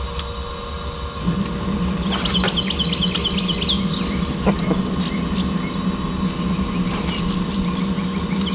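A steady low electric hum sets in about one and a half seconds in and holds: a bass boat's bow trolling motor running. Over it a songbird sings a rapid trill twice, once early and again near the end.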